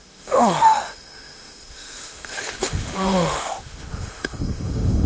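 A man's heavy, breathy exhales, two of them, each sliding down in pitch like a drawn-out "whew": he is winded after a long, hard fight with a big fish.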